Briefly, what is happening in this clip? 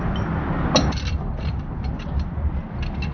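Metal clinking and clanking of an engine-hoist chain and load leveler being handled.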